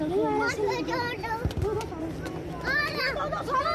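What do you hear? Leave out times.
Children shouting and calling out to each other during a game of football.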